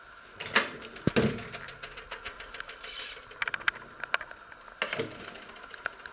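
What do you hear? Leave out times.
Panasonic microwave oven being opened and shut: clunks and rattles of the door and grill rack.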